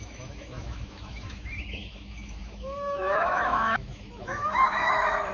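Two rooster crows, the first cut off abruptly about four seconds in, the second following about half a second later.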